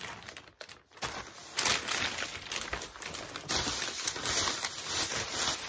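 Plastic shopping bags and poly mailer packages rustling and crinkling as they are handled and piled up, louder from about a second in.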